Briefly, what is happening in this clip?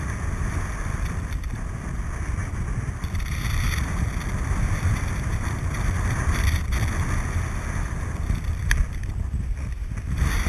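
Wind buffeting the microphone of a camera on a paraglider in flight: a steady, rough low rumble of airflow.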